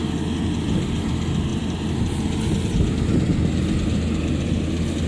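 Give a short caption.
Kubota rice combine harvester running while it cuts rice.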